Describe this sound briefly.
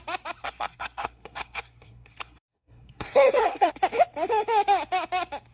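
A baby laughing.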